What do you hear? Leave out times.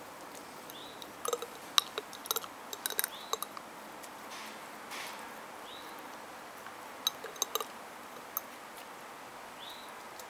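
Dog licking out an empty glass jar.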